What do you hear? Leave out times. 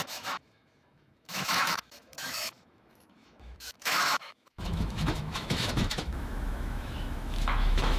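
Wooden 2x4 boards scraping and rubbing as they are handled, in about five short bursts with silence between them.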